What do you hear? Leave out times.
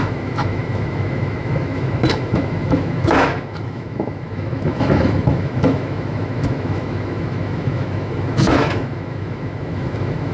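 Chef's knife chopping through raw beetroot and knocking on a cutting board.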